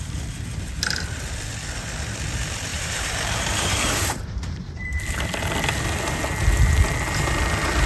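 Traxxas TRX-4M mini crawler driving through soft snow on 3D-printed plastic tracks: the small electric motor and gears whirring and the tracks clattering, over a low rumble. A steady high whine comes in about two-thirds of the way through. The battery is running low in the cold.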